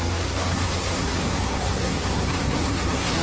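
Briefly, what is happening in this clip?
Five-fan Dasmesh paddy thresher running under load, driven by a tractor, with rice straw being fed into its threshing drum by hand: a steady low hum with a fast pulse and a rushing noise from the drum and fans.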